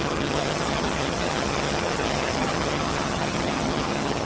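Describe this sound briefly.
Water cascading down a rocky, tiered waterfall, a steady even rushing noise.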